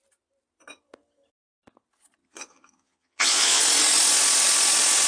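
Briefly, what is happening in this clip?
Angle grinder with an abrasive disc cutting through a round metal tube along a marked curve, sparking.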